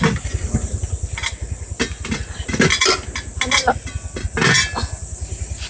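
Kitchen utensils and dishes being handled: a string of separate knocks and clinks, the loudest about three-quarters of the way through.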